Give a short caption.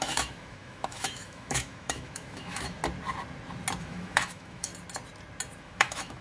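A kitchen knife cutting peeled tomatoes inside a stainless-steel pot.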